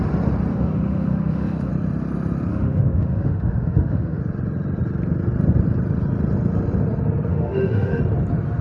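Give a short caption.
Motorcycle engine running at riding speed with wind and road noise, heard from the rider's own bike, among other motorcycles and trucks in traffic.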